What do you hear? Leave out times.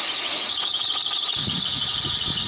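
Compressed-air blow gun held open, a loud, steady, high-pitched hiss as it blows dirt and debris out through a car radiator's fins. The top of the hiss dips briefly a few times.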